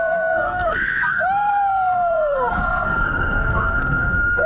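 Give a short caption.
Roller coaster riders screaming.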